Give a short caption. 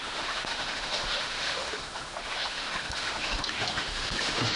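Water splashing and trickling along the wooden hull of a sailing canoe under way, a steady hiss broken by many small splashes.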